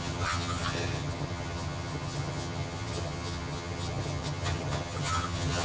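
Tissue rubbing and rustling on a rubber keypad membrane while wiping stray carbon paint off it. A few short scratchy rubs come about half a second in, just before one second, and near the end, over a steady low hum.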